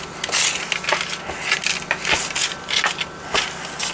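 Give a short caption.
Rolling pin working biscuit dough on a floured counter: faint, repeated rolling and rustling strokes with frequent light clicks and knocks.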